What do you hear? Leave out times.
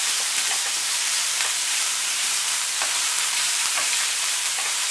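Sliced star fruit sizzling in hot oil in a frying pan, stirred with a wooden spatula that scrapes and taps against the pan now and then.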